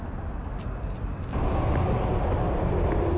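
Highway traffic, with a semi-trailer truck going by on the road; the road noise swells up about halfway through and stays loud, with a steady hum joining near the end.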